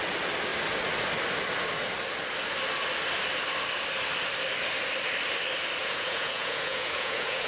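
O-scale three-rail model trains running on metal track, a steady mechanical rumble and clatter of wheels with motor hum. Near the end a model train's steam whistle starts sounding, a chord of steady tones.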